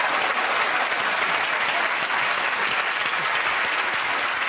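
Studio audience applauding steadily, a dense even clatter of many hands clapping.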